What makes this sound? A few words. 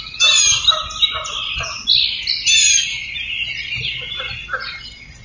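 songbirds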